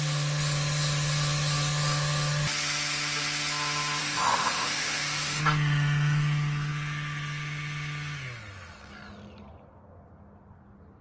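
Small electric detail sander running steadily with a motor hum and the hiss of the pad on wood, sanding down dried filler. Near the end it is switched off and winds down, its hum falling in pitch.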